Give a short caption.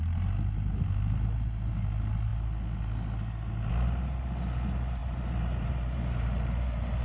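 Fiat tractor's diesel engine running steadily under load, pulling a Bamfords small square baler, with the baler's pickup and plunger mechanism clattering.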